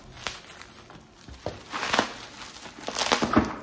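Plastic packaging wrap crinkling and rustling in a few short bursts as it is cut with scissors and pulled open by hand.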